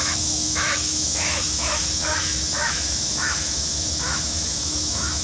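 Great blue heron flushed into flight, giving a run of about nine short, harsh croaks spaced roughly half a second apart, over a steady high hiss.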